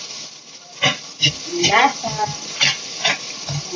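A metal ladle scraping and knocking against a stainless steel pot as garlic, onion and meat are stirred while sautéing, with a light sizzle of frying underneath. About six sharp, irregular knocks come from about a second in.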